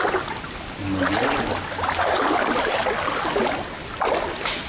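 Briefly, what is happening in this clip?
Shallow stream water splashing and sloshing in repeated bursts as hands reach in and grab a freshwater crab.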